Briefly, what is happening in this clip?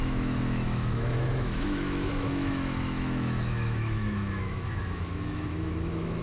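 Porsche 935 'Moby Dick' twin-turbo flat-six race engine heard from inside the cockpit.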